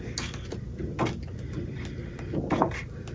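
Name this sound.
paper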